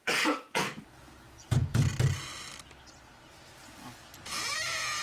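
A man coughing hard, then about three heavy knocks on a wooden front door about one and a half seconds in. Near the end a steady, wavering hiss sets in.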